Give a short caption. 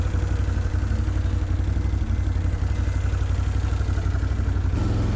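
ATV engine running steadily while riding.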